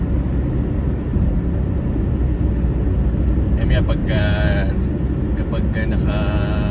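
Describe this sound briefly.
Car cabin noise while driving on a city street: a steady low rumble of engine and tyres on the road, heard from inside the car.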